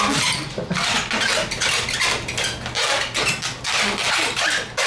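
Long latex twisting balloon squeaking and rubbing as it is twisted into a poodle, in quick, irregular squeaks.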